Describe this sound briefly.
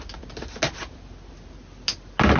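Scattered light clicks and taps of a small cardboard box of firework ground spinners being handled and turned over.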